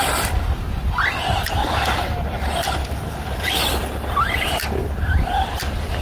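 Electric motor of a radio-controlled truck whining in three short rising bursts as it accelerates, heard at a distance over a steady low rumble, with a few sharp ticks in between.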